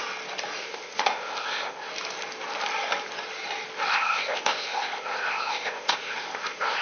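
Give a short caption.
A metal ladle stirs ground raw rice into boiling water in an aluminium pressure cooker: repeated swishing and sloshing strokes, with the ladle clicking against the pot now and then.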